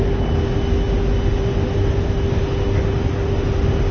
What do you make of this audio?
Fortunately I don't live nearby, but not far from home there is a factory that manufactures motorhomes, that's the atmosphere, made of machines, hammer noise blowers and all kinds of activity.
ambience, wind, factory, tunnel, machine, field-recording, hammer